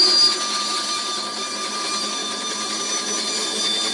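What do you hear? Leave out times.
Bandsaw running and cutting through a solid wooden cylinder, a steady machine noise with the blade whining through the wood.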